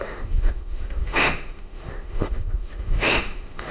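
A woman exhaling sharply twice, about two seconds apart: effort breaths with each push press of a kettlebell overhead.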